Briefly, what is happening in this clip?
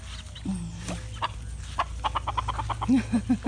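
Backyard chickens clucking as they are herded along: a quick, busy run of short clucks throughout.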